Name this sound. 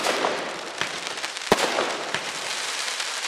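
firework cake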